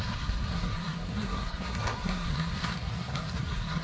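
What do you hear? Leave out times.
Steady low rumble of tyres on a gravel dirt road mixed with wind noise, with a faint steady whine underneath, from a vehicle travelling along the road.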